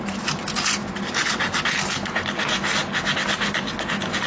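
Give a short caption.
Brass key blank in an impressioning handle being rubbed back and forth on fine sandpaper, buffing the blade of a key being impressioned. The rubbing comes in runs of quick strokes broken by short pauses.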